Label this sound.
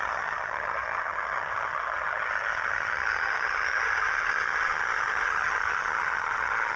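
model locomotive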